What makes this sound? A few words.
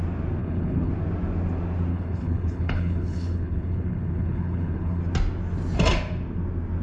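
metal sheet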